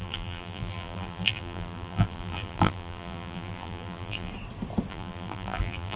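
Close-up sounds of someone eating with her hands: chewing and mouth noises, with scattered sharp clicks and taps as her fingers pick food from plastic containers, the loudest a little after 2.5 seconds in and near the end.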